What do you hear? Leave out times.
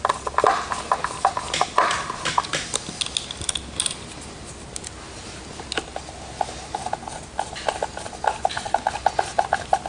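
Phillips screwdriver driving pickguard screws into a bass guitar body.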